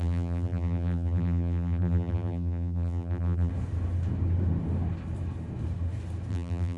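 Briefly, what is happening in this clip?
Passenger train running, heard from inside the carriage: a steady low rumble from the wheels on the rails with occasional clicks.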